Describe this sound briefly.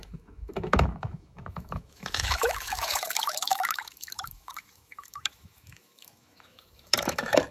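Water splashing and sloshing in a plastic tub in several separate bursts, with scattered knocks of plastic toy cars being handled in between.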